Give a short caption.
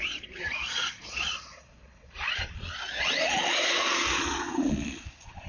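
Radio-controlled monster truck running through a muddy puddle.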